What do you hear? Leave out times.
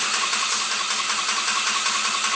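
Powered spray machine running steadily: a constant hiss of spray with a fast, fine mechanical pulsing under it.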